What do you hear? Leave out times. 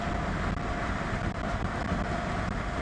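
Steady road and engine noise heard inside a moving car's cabin.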